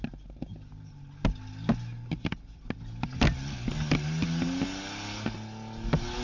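Rally 4x4's engine heard from inside the cab on a rough dirt track, with frequent sharp knocks and rattles from the body over the bumps. Midway the engine revs climb for a couple of seconds as the car picks up speed again, then hold steady.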